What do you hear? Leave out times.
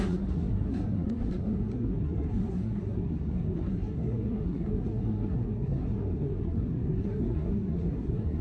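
Airbus A320 landing roll heard inside the cabin: a heavy low rumble from the engines and the wheels on the runway, easing a little as the aircraft slows.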